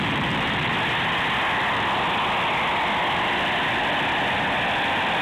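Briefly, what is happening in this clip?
Harrier jump jet's Rolls-Royce Pegasus turbofan running at high power through a vertical takeoff and hover: a loud, steady jet rush with a whine that slowly drifts down and up in pitch.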